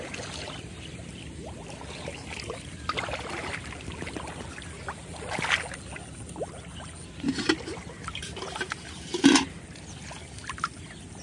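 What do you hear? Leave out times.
Shallow floodwater sloshing and trickling as a gill net is pulled and worked by hand.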